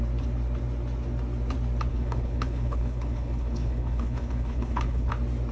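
A stir stick tapping and clicking irregularly against the sides of a mixing cup as epoxy resin is stirred, over a steady low hum.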